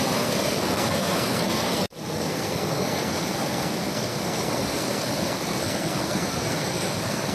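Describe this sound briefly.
Waterfall and river water rushing and splashing over boulders.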